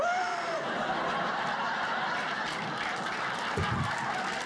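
A theatre audience laughing steadily after a punchline.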